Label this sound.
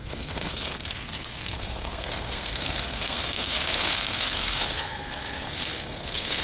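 rooster; brushwood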